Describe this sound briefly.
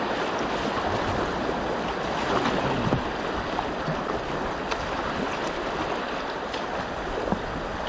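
Rushing whitewater splashing around a kayak running river rapids, with wind noise on the microphone.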